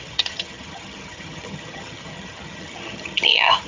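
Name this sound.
whisper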